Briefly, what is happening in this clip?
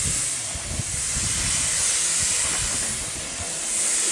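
Compressed-air paint spray gun hissing as it sprays flat black paint onto a pickup's body.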